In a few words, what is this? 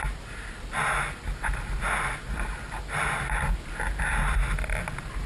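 breathing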